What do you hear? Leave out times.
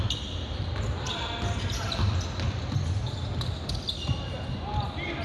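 Pickup basketball game on a hardwood gym floor: a ball bouncing, sneakers squeaking and players calling out, echoing in the large hall.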